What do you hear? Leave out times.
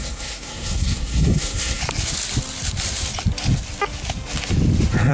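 Hands rummaging through dry grass and loose soil, rustling and crumbling with irregular soft thumps and small clicks from handling close to the microphone.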